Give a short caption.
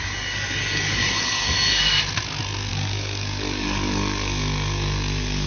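Electric straight-knife cloth cutting machine running, its motor humming steadily as the blade cuts through a stack of layered denim along a paper marker.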